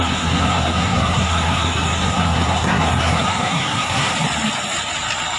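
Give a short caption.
Eicher tipper truck's diesel engine running steadily while the hydraulic bed tips its load of soil.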